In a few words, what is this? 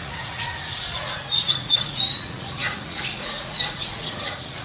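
animal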